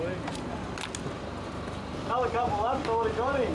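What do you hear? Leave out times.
Indistinct voices of people talking.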